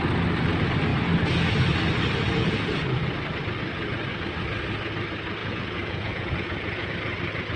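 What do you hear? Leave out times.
XCMG XE215C hydraulic excavator's diesel engine running under load as it digs and swings.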